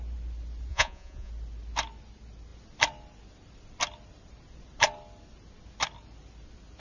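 A clock ticking steadily, one tick a second, each tick with a short ringing tone. A low hum underneath fades out about two and a half seconds in.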